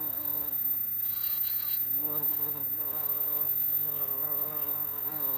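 Bumblebee flying, its wing buzz wavering up and down in pitch. A brief click near the end.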